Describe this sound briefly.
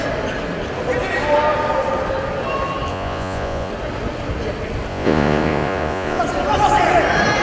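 Gym ambience from a wrestling mat: scattered voices and shouts from the crowd and corners.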